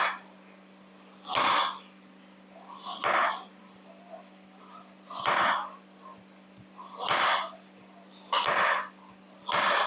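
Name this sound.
knife chopping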